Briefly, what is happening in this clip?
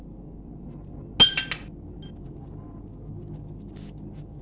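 Light handling of banana-leaf-wrapped cakes and tableware on a plate.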